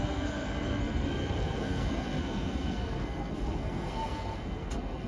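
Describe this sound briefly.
Two coupled Southeastern Class 465 Networker electric multiple units arriving and running slowly along the platform, with a steady heavy rumble of wheels on the rails.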